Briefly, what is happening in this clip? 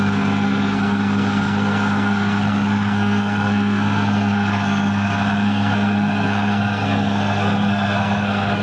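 Caterpillar D6R XL bulldozer's diesel engine running steadily at high revs while the machine pushes mud with its blade.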